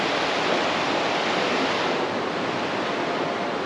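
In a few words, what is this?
rapids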